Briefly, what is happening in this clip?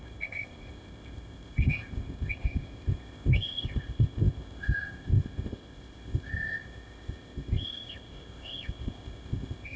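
Shepherd's whistle commands to a working sheepdog.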